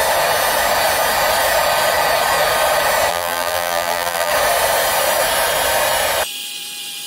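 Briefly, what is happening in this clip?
Heat gun blowing hot air onto heat-shrink tubing over a crimped wire connector, a steady loud rush that switches on suddenly.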